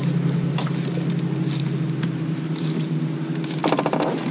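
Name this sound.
trolling motor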